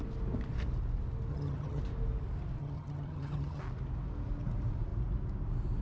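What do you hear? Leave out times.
Ferry's engine running with a deep, steady rumble.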